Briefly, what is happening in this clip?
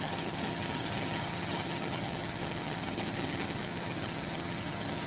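Kawasaki Ninja 500 (EX500) parallel-twin engine idling cold with the choke about three-quarters on, at roughly 2,000 rpm.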